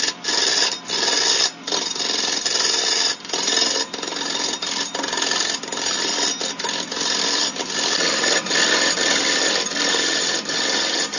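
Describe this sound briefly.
A hand-held turning tool cutting into a large log spinning on a wood lathe: a continuous rough scraping of wood being turned, broken by a few brief gaps.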